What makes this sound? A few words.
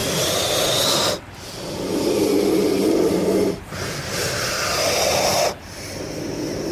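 snake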